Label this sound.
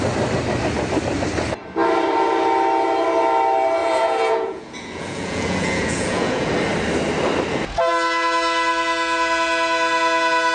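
train horn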